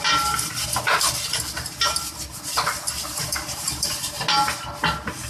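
Stainless-steel plate being greased by hand: irregular light clinks and knocks of the steel, about half a dozen, a few leaving a short metallic ring.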